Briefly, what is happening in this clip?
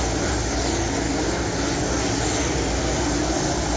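A pack of dirt late model race cars lapping a clay oval at racing speed, their V8 engines a loud, steady drone.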